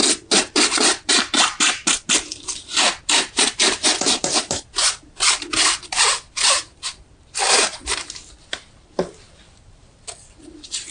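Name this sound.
scrubbing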